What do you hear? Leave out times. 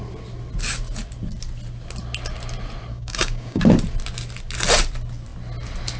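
Foil trading-card pack being torn open by hand and its wrapper crinkled: several sharp rips.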